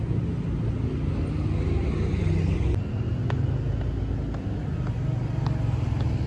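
Steady low rumble of outdoor traffic noise. In the second half come a few light taps, footsteps on stone steps.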